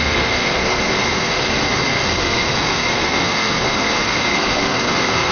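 Strong wind blowing, a steady, even rush of noise with a few faint high steady tones running through it.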